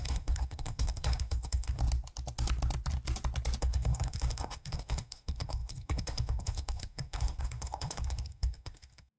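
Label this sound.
computer keyboard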